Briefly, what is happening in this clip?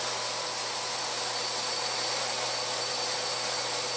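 Bagless vacuum cleaner running steadily at full speed: a constant motor whine over a rush of air.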